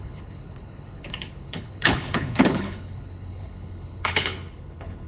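Plastic cracking and snapping as pliers cut through the linkage arm of a BMW active grille shutter: a few sharp clicks and crunches, the loudest about two seconds in and another near the end.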